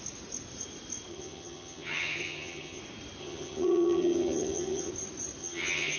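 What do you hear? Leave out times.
Eurasian eagle-owl hooting.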